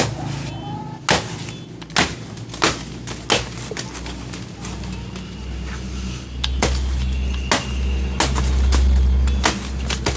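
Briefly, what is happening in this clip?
Machete chopping into the soft, fibrous pseudostem of a banana plant.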